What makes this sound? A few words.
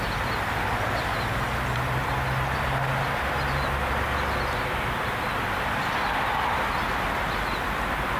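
siren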